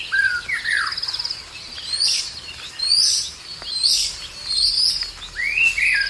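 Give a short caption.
Several songbirds chirping and singing in short, overlapping phrases.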